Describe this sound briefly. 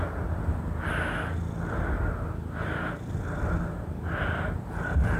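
Russian Blue cat purring at close range.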